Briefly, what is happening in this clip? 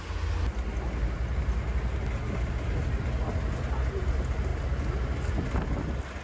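Open-sided safari bus moving along a forest track: a steady low engine rumble with wind noise through the open sides.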